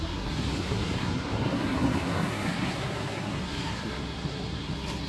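The end of a tabby cat's meow, falling in pitch, trails off in the first half second, over a steady low rumbling noise that swells about two seconds in.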